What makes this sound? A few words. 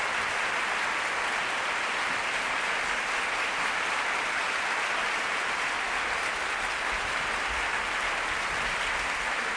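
audience applause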